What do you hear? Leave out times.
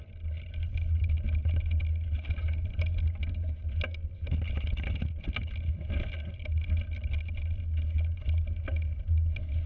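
Mountain bike ride noise on a frozen, bumpy trail: a steady low wind rumble on the action-camera microphone, with frequent clicks and knocks from the bike rattling over roots and ruts.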